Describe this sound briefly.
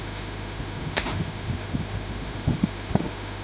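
A steady low machine hum.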